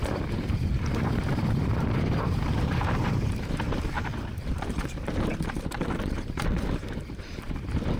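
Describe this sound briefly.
Mountain bike descending a dirt downhill trail at speed: wind on the microphone and tyres on dirt, with a steady run of knocks and clatter from the bike over roots and bumps.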